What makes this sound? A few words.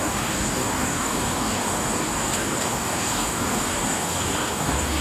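chicken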